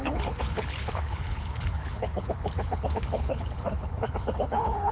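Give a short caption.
A flock of hens clucking while feeding.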